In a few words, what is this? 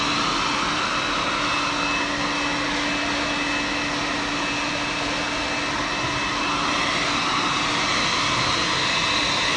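hair dryer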